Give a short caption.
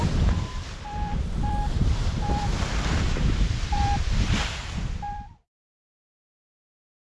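Wind buffeting the microphone during a paraglider flight, a gusting rumble that rises and falls.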